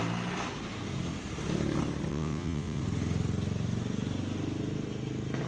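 Street traffic passing close by: a jeepney's diesel engine running past, then a passenger van going by with its engine note rising as it accelerates.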